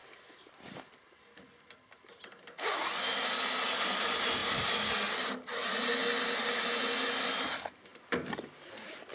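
Power drill boring holes: it runs for about five seconds, stopping briefly in the middle and starting again, with a few light knocks of handling before and after.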